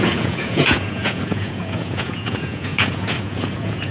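Footsteps of a person walking on a paved lane, soft and irregular, about one step a second.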